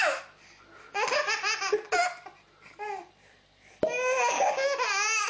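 A baby laughing hard in several bursts: a squeal that falls in pitch at the start, a run of quick laughs, then a long squealing laugh that rises and falls in the last second and a half.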